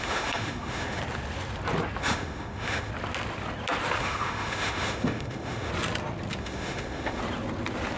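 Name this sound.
dry wood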